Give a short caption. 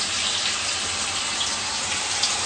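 Marinated chicken pieces sizzling as they go into hot ghee in a kadai, a steady frying hiss.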